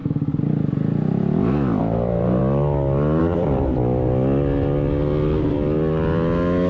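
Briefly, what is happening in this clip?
Bajaj Pulsar AS200 single-cylinder engine running at the line.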